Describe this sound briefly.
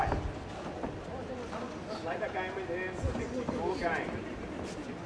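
Voices shouting around a fight ring.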